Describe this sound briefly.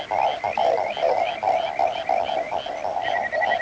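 A chorus of frogs croaking in a dense, fast-pulsing mass.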